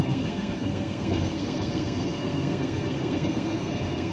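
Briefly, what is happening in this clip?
Running noise of an electric train heard from inside the train, a steady hum with scattered brief knocks from the wheels on the track.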